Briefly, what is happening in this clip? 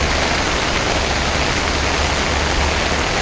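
Heavy rain falling steadily on paving, grass and trees: a dense, even hiss.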